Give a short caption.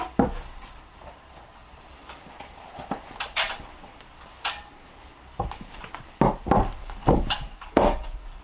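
Hammer striking nails into charred pine ceiling boards overhead, in runs of rapid blows with pauses between them.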